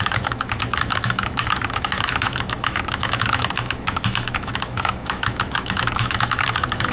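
Typing at speed on a Dygma Defy split mechanical keyboard fitted with Gateron G Pro 2 Yellow linear switches and ABS keycaps: a rapid, even stream of keystroke clicks.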